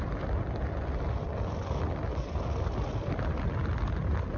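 Wind buffeting the microphone while riding a motorbike along a road: a steady, loud, low rumble of wind and travel noise.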